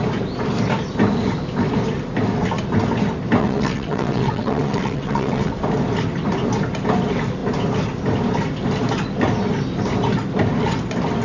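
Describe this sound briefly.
Electrolux LM08A top-loading washing machine running a wash with water and clothes sloshing in the tub around the agitator. It makes a steady churning noise with small irregular splashes throughout.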